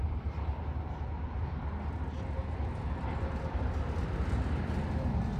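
Container wagons of a freight train rolling past: a steady low rumble of steel wheels on rail, with a few faint clicks.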